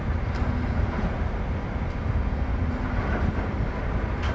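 Steady low rumble of a heavy diesel engine, the long-reach demolition excavator running at the site, with one sharp click near the end.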